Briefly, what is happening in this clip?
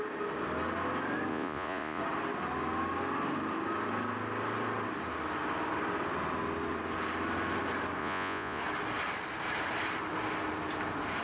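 Mitsubishi Fuso Rosa minibus running on its route, heard on board.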